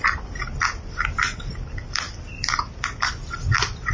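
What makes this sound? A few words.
footsteps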